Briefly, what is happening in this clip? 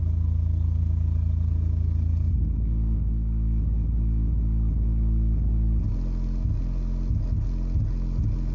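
Subwoofer in a carpeted ported box playing a hip-hop track at high volume.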